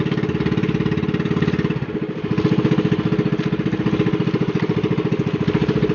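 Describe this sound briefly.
Small single-engine motor of a bangka outrigger fishing boat running steadily under way, a rapid even beat.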